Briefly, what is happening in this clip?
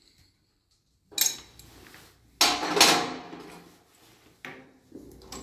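Metal plumbing fittings, chrome angle valves and braided hoses, handled against a tiled wall: a few sharp metallic clanks.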